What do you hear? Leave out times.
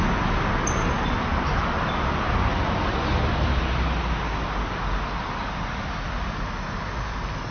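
Street traffic.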